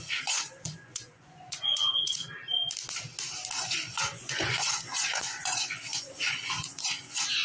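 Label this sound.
spoon in pan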